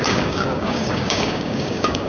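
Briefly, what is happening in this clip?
Badminton rackets striking the shuttlecock in a rally.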